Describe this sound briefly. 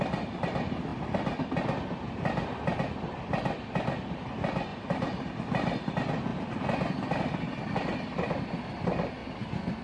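Long passenger train hauled by a WAP-7 electric locomotive running through.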